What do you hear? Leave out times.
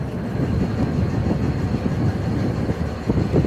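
Steady low rumble aboard a moving motorboat: the engine running under rushing air and water noise, with a faint thin whine held high above it.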